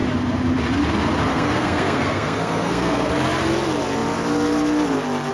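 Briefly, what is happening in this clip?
Drag car engine under throttle, its pitch climbing and dropping several times.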